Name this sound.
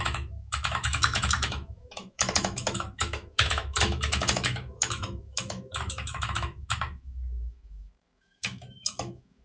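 keyboard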